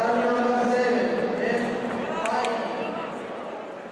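Voices in a large hall shouting long, drawn-out calls, the kind of yelling spectators and corners give during a kickboxing bout. There is a sharp smack about two and a half seconds in.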